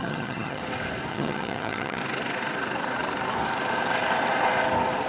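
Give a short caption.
US Coast Guard MH-65 Dolphin twin-turbine helicopter hovering low over the water: a steady turbine whine under the rotor's rush, swelling and easing slightly as it holds position.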